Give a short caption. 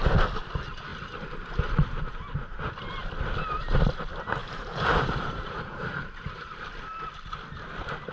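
A hooked salmon thrashing and splashing in shallow water against shoreline rocks, with several sharp knocks in among the splashes.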